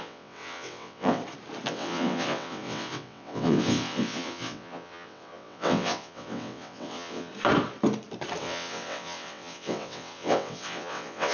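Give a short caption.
Cardboard boxes being handled and opened: flaps rustling and scraping, with irregular knocks as boxes and packing are set down and moved about.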